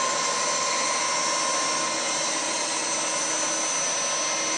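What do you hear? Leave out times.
Milling machine running steadily, its large cutter head taking a decking pass across the cast-iron deck of a Ford Model A engine block to true the surface.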